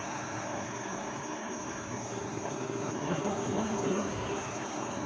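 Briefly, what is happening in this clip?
Scania K420 coach's six-cylinder diesel engine idling at the bay, a steady hiss-laden rumble with a steady high-pitched whine over it.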